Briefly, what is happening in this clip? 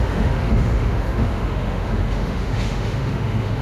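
Road traffic.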